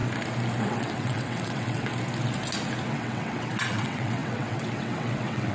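Hot milk tea being poured through a tea strainer into a steel tumbler, a faint liquid trickle over a low steady hum. Two short clicks, about two and a half and three and a half seconds in, the second sharper, as metal taps metal.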